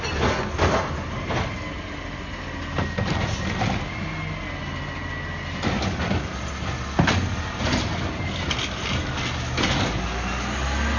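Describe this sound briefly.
Bridgeport split-body automated side-loader garbage truck driving up and slowing to the curb, its diesel engine running.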